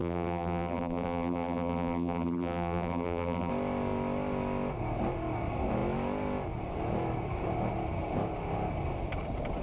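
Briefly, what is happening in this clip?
Trophy Truck's 900-horsepower racing engine heard from inside the cab at full race pace. The revs climb in long pulls and fall back again and again through gear changes and lifts off the throttle.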